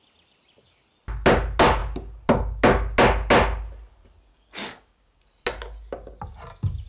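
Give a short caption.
Hammer driving nails into a wooden board.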